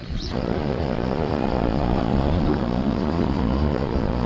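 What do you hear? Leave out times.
Outdoor ambience.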